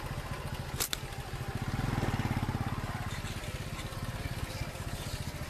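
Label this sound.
motorcycle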